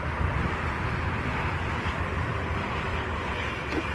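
Twin-engine jet airliner's engines heard from across the airfield as it moves along the runway: a steady rush with a low rumble underneath.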